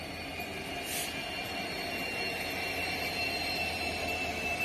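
Indian Railways diesel locomotive passing close by, its engine running with a steady low rumble and a high whine. There is a brief hiss about half a second in.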